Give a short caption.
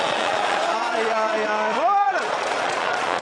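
Football stadium crowd: many voices shouting and calling over one another in a dense, loud din.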